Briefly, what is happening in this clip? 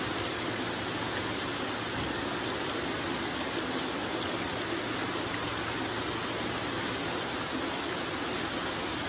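Steady rush and patter of water in grouper fingerling nursery tanks: water running through the circulation pipes and splashing on the agitated tank surfaces.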